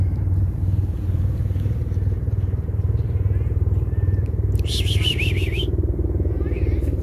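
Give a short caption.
Steady low engine-like rumble with a pulsing hum.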